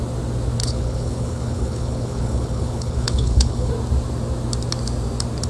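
Light, irregular clicks and ticks of a hand tool nicking and scraping the plastic insulation off the end of a cable, a few scattered at first and more close together near the end, over a steady low hum.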